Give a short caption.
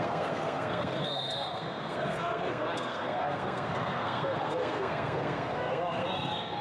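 Hubbub of a large hall during volleyball play: many overlapping voices, volleyballs bouncing and being hit, and brief high squeaks of sneakers on the court now and then.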